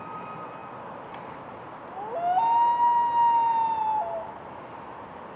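Common loon wailing. The male calls one long note that slides up, holds steady and drops at the end, calling the female off her nest. A fainter note trails off near the start.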